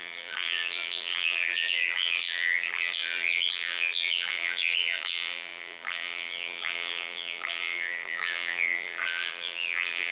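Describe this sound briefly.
Spotted crake calling without pause, short calls repeated in a steady rhythm, over a chorus of other birds singing.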